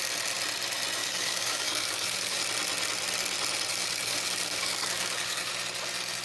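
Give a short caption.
Singer 47W70 industrial darning machine running at a steady speed, its needle stitching a rapid, even rhythm through denim as the fabric is guided by hand.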